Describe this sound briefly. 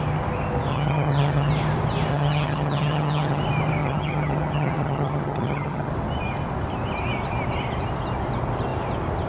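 Small songbirds chirping over a steady low rumble and hum.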